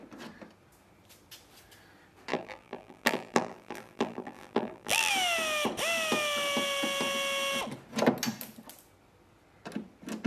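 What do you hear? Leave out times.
Small electric screwdriver motor whirring in four runs.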